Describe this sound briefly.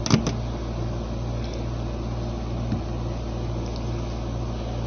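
Steady low hum with a faint hiss of background room machinery.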